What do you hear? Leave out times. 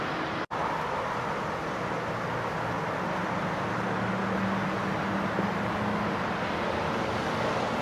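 Steady rushing noise of road traffic on a freeway, with a low engine hum underneath.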